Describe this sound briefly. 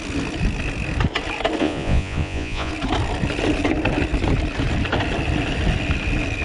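Mountain bike ridden fast over a rough trail, the bike rattling and knocking continuously over the bumps, with heavy wind rumble on the microphone.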